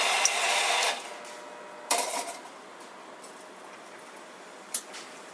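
Retro food vending machine finishing its cycle: its mechanism runs until about a second in and stops, then a clunk with a brief rattle as the bowl is delivered to the dispensing hatch, and a single click near the end.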